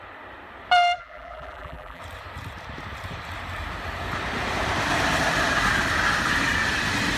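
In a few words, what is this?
freight train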